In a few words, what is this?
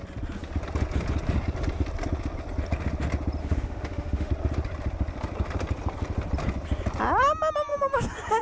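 dirt bike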